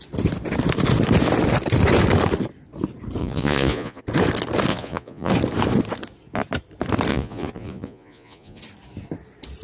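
Close rustling and crinkling handling noise of baby clothes and fabric being moved about as a baby is dressed, coming in irregular bursts that are loudest in the first half and die away near the end.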